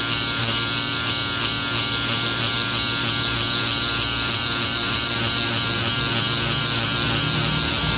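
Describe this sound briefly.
Quantum One permanent-makeup machine buzzing steadily as its needle cartridge shades latex practice skin.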